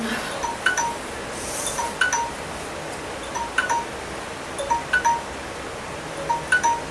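Chimes tinkling: short, bright metallic pings at uneven intervals, a few a second.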